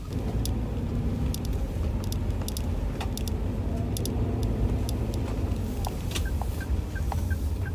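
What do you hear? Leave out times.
Car cabin while driving.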